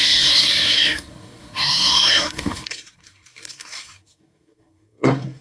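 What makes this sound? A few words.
kitten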